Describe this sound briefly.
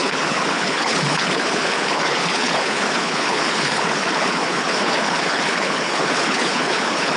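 Shallow creek water rushing steadily over rocks.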